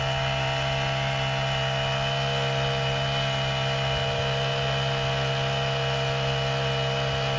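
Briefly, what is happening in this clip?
Honda GX50 four-stroke, air-cooled outboard motor running steadily under way.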